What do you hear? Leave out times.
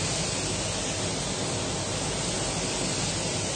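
Iwata Supernova LS400 gravity-feed paint spray gun spraying base coat at 1.8 bar with the fan and fluid fully open: a steady hiss of air and atomised paint.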